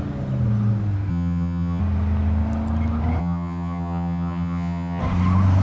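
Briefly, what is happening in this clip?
Mk4 Volkswagen Golf driven hard through an autocross cone course, its engine revving up and falling back again and again with the throttle.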